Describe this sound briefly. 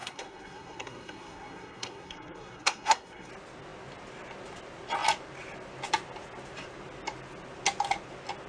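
Steel C-clamps clinking and knocking sharply about a dozen times at irregular intervals as they are set and tightened on a wooden snare drum shell, pressing glued cracks closed. A steady low hum runs underneath.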